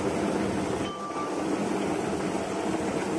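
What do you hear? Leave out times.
Toilet-roll rewinding machine running, a steady loud mechanical hum and hiss from its rollers and drive.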